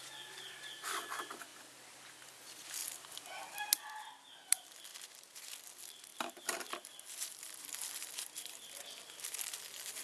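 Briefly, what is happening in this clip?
Clear plastic grafting tape crinkling and rustling as it is wrapped and tied around a graft union, while a rooster crows faintly a few times.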